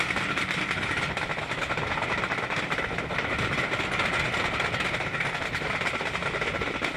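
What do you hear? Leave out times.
Passenger train hauled by a diesel locomotive running at speed, heard from an open coach window: a steady drone of engine, wheels on rail and rushing air that barely changes.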